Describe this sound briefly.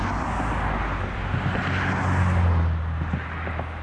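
A road vehicle driving past.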